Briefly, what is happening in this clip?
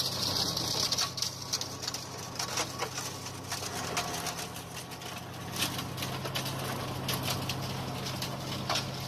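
New Holland TCE 50 compact tractor working a flail mower through weeds.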